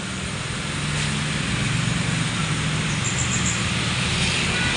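A low, steady motor hum under some background noise, growing louder over the first two seconds and then holding.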